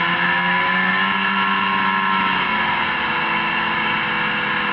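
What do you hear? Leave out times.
Snowmobile engine running as the sled travels along a trail.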